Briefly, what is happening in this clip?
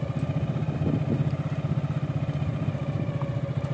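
Motorcycle engine running steadily at low speed, its fast even firing beat continuous.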